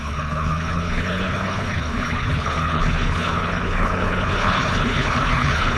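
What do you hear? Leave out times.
Turbocharged motorcycle engine pulling through the gears.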